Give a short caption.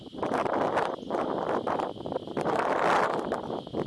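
Wind buffeting the camera microphone in gusts.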